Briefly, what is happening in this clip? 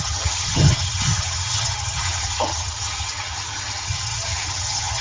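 Stuffed pointed gourds simmering in a thick yogurt masala in a pan, making a steady sizzle, with a spatula scraping and knocking against the pan now and then as the gourds are turned. A low steady hum lies under it.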